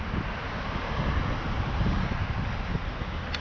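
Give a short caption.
Wind buffeting a GoPro Hero7's microphone on a moving bicycle, a steady rumbling rush, mixed with the hiss of car traffic on the road alongside.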